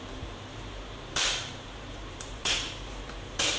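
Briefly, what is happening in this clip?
Plastic snap-fit clips of a Lenovo Z460 laptop's screen bezel cracking loose as the bezel is pried off by hand: a series of about six or seven sharp cracks at uneven intervals. The crackling is the normal sound of the clips releasing and is harmless.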